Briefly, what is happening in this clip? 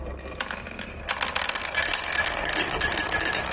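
Marbles rolling down a handmade wooden marble run: a few sharp clacks as they are dropped onto the wavy carved wooden track.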